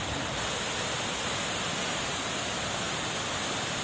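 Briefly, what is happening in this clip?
Swollen, muddy floodwater after heavy rain, rushing and churning through whitewater past bridge piers in a steady, even noise.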